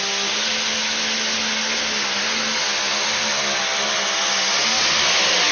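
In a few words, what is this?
pulling tractor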